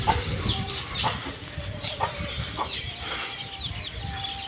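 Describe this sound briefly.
Chickens calling: a steady stream of short, high, falling chirps, with a few longer held lower notes now and then.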